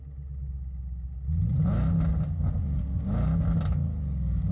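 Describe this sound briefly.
Audi S5's V8 idling through its stock quad-tip exhaust.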